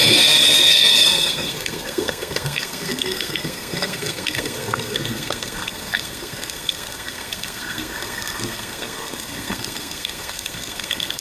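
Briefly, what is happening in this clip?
Underwater sound on a coral reef.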